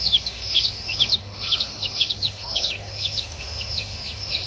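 A brood of baby chicks peeping nonstop, many overlapping high cheeps that slide downward in pitch, several a second, over a faint low steady hum.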